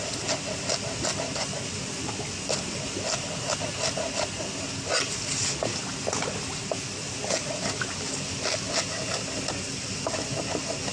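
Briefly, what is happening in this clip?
Large kitchen knife chopping leafy greens on a wooden board.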